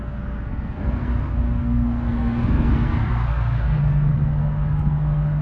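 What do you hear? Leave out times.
A distant engine droning in the background over a low rumble.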